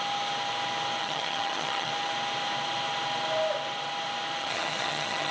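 Metal lathe running: a steady whine over a hiss, with a brief higher note about three seconds in.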